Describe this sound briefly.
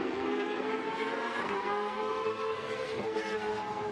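Racing sport motorcycles' engines at high revs on the circuit, their pitch rising and falling over and over as the bikes accelerate, shift and pass.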